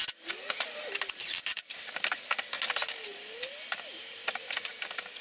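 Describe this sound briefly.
Light clicks, taps and small metallic clatter from hands-on assembly with screws and boards, with a faint, wavering whir of a Ryobi One+ cordless drill/driver driving screws. The sound changes abruptly a few times.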